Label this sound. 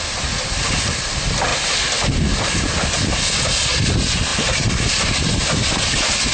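steam locomotive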